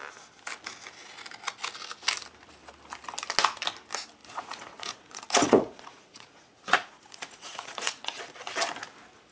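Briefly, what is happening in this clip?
Paper and the glued spine netting of a book being picked at and torn apart with a wooden-handled pointed tool: irregular scratches, small rips and page rustles.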